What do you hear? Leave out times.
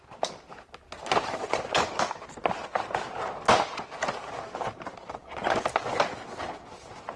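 Thin clear plastic blister packaging being pried open by hand: irregular crinkling and crackling, with sharp snaps and clicks as the clear top cover is worked loose from its plastic tray.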